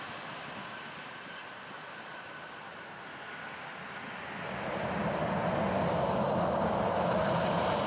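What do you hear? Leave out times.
Boeing 737-700's CFM56 turbofan jet engines running at taxi power as the airliner rolls past: a steady jet rumble and hiss with a faint whine.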